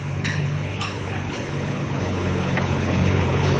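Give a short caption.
Metal cutlery clinking against plates, a few sharp clinks spread through, over a steady low hum.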